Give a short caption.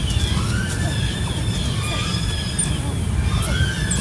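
Many short, high chirping calls repeating throughout, with a few rising whistled calls lower down, over a low steady rumble of outdoor background noise.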